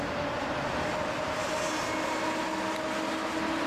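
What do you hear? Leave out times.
EP07 electric locomotive hauling a train of passenger coaches past, pulling out of the station. A steady rumble with a whine that slowly rises in pitch as it gathers speed.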